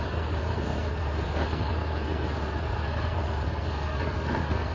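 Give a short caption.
Tracked excavator's diesel engine running steadily with a strong low hum, broken by a few short clicks.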